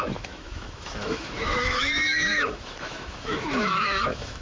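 Feral hog squealing while held by the ears by catch dogs: long, high-pitched squeals about every two seconds.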